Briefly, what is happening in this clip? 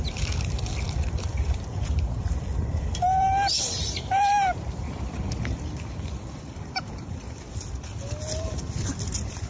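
Macaque calling.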